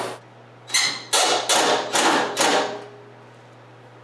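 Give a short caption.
A hose-fed spray gun hisses steadily as finish is sprayed onto the wood, the hiss changing over and over as the trigger is worked.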